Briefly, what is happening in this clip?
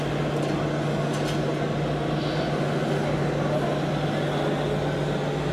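Radio-controlled scale tipper truck running with a steady truck-engine drone that holds level throughout.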